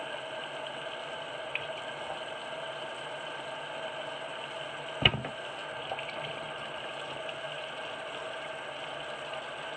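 Bathroom sink tap running steadily, with one sharp knock about five seconds in; the water sound cuts off suddenly near the end.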